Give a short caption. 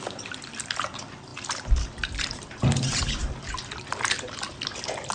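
Water dripping and trickling in many small patters.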